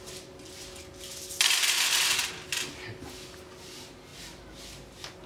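A handful of cowrie shells rattled and cast onto a glass-topped table for divination: a clatter lasting about a second, followed by a couple of lighter clicks.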